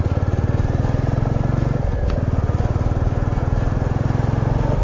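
Royal Enfield motorcycle engine running while riding, a steady fast train of firing pulses close to the microphone, with a brief dip about two seconds in.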